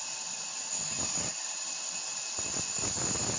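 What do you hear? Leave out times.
Large vertical band saw running with a steady high-pitched hum.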